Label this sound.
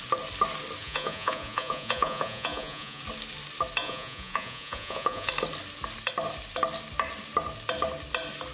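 frying food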